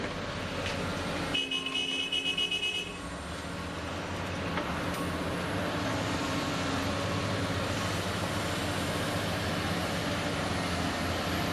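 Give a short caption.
Diesel engines of CAT excavators and a wheel loader running steadily under work.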